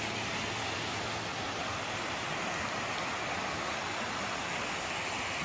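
Steady rush of a rocky mountain stream, water running over boulders.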